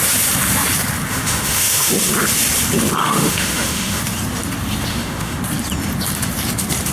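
Labrador puppies making two short vocal sounds a second apart, near the middle, over a steady background hiss.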